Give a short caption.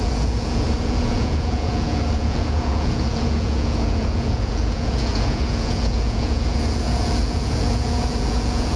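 On-board sound of a Volvo B7TL double-decker bus on the move: a heavy rumble from its six-cylinder diesel and ZF automatic gearbox, with a steady whine from the cooling fan, the so-called 'Hoover' sound.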